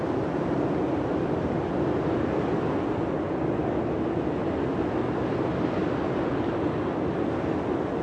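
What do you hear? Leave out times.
Steady rushing noise of sea surf breaking and wind, holding at an even level throughout.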